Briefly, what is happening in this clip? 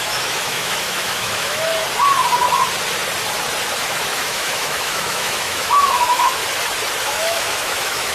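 Zebra doves cooing.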